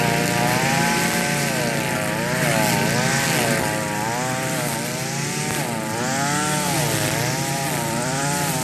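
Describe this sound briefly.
Gas string trimmer engine running at high speed while cutting tall grass.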